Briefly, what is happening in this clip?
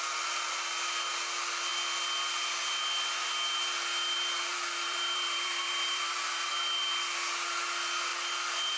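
Rowenta Dual Force cordless stick vacuum switched on.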